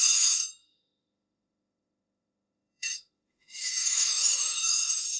Sound effects > Objects / House appliances
silverware knife light sword shing sounds Heaven feel 10192025
raw recording of silverware knives slide against each other. Create this movie quality sword slide sound.